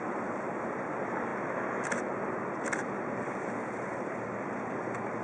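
Steady outdoor harbour noise: a rushing hiss over a faint low hum, with two short high clicks about two and three seconds in.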